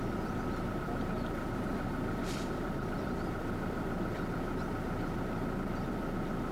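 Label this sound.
engine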